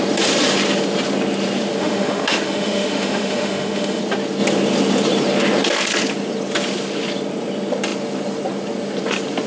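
Elephants feeding on marula branches: a few short, sharp snaps and cracks of breaking wood, the loudest a quick cluster about five and a half seconds in, over a steady low hum.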